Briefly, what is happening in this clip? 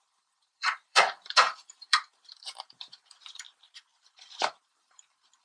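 Plastic water tubing being pushed into a 1/4-inch push-fit elbow and foam-insulated hose being handled.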